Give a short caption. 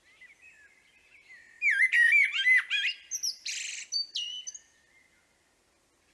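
Eurasian blackbird singing: seven phrases, each starting with low fluty notes and ending in higher, thinner twittering.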